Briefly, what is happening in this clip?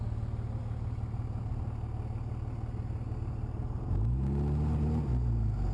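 Dodge pickup truck's engine running with a loud steady rumble and revved up and let back down several times.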